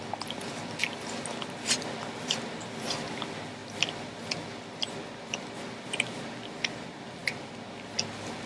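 Cavalier King Charles spaniel licking and nibbling at its paw, a run of soft wet smacking clicks coming unevenly, about one or two a second.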